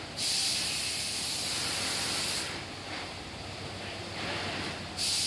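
Compressed air hissing in two long bursts of a little over two seconds each, from the pneumatic gripper of a robotic case packer. Under it runs the steady hum of the packing-line machinery.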